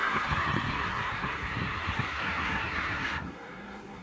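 A man making a long hiss with his mouth, imitating air leaking out of a car's flat tyres, held for about three and a half seconds before it cuts off.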